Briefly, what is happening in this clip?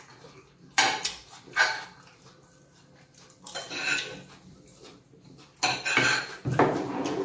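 Metal forks clinking and scraping on ceramic dinner plates of rice.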